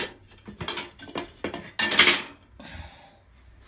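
Household objects being handled and set down: a run of irregular knocks and clatters, the loudest about two seconds in, followed by a brief scraping rustle.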